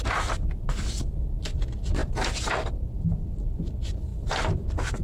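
Paper sticker sheets being flipped over and laid flat on a spiral-bound budget planner: a few short rustles and soft taps.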